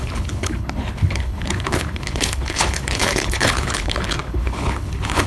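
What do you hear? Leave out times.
Yellow plastic spoon stirring instant noodles and toppings in a Pop Mie cup, with irregular scraping and clicking against the cup and the peeled-back foil lid crinkling.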